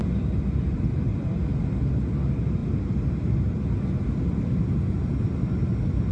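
Airliner cabin noise on approach: a steady low rumble of the engines and the airflow past the fuselage, heard from a window seat.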